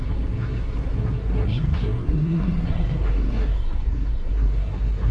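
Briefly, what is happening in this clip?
Scania K360iB coach under way, its five-cylinder diesel engine running steadily with a low drone whose pitch shifts slightly, with light ticking rattles from the cab throughout.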